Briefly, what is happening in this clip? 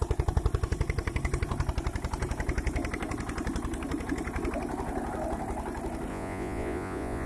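Eicher tractor's diesel engine running steadily under heavy load as it pulls a 9-foot rotavator through dry soil.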